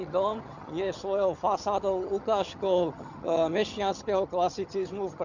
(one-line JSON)
{"title": "Pri Lacinke", "date": "2014-06-13 19:58:00", "description": "Unedited recording of a talk about local neighbourhood.", "latitude": "48.16", "longitude": "17.11", "altitude": "161", "timezone": "Europe/Bratislava"}